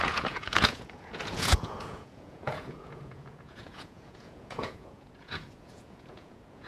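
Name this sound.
plastic bag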